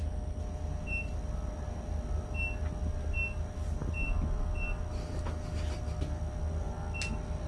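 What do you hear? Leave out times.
Keypad beeps from a self-serve fuel terminal as a code is keyed in: six short beeps of the same high pitch at uneven intervals, with faint key clicks, over a steady low rumble.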